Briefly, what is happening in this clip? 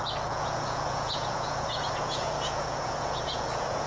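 Outdoor summer ambience: a steady high-pitched insect drone with scattered short bird chirps over a low steady hum.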